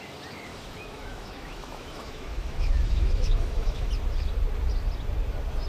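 Outdoor ambience with birds chirping, then a loud, low rumble that starts about two and a half seconds in.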